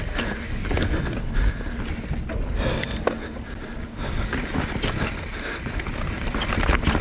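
Mountain bike ridden fast down a dirt and rock trail: wind rushing over the microphone and tyres rolling over the ground, with frequent clatters and knocks from the bike over bumps.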